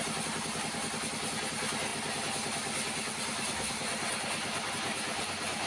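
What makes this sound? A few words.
band saw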